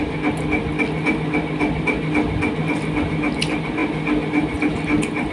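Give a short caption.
Eating by hand from a steel plate: scattered soft clicks and smacks of fingers mixing rice and curry and of chewing.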